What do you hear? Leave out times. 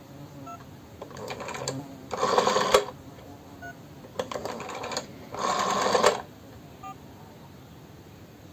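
Rotary phone dial clicking as it is turned and released, with a short DTMF tone after each dialled digit from an Arduino pulse-to-tone converter.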